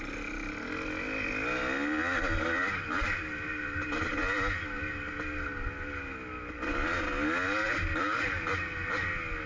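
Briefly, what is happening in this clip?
1985 Yamaha IT200's single-cylinder two-stroke engine running hard, its pitch rising and falling again and again as the throttle opens and shuts. Frequent knocks and rattles come from the bike jolting over rough ground.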